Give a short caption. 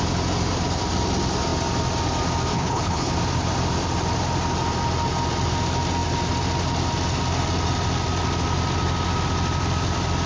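Ghazi tractor's diesel engine running steadily at working speed, driving a belt-driven thresher whose drum whirs as bundles of dry stalks are fed in. A steady high whine runs over the engine throughout.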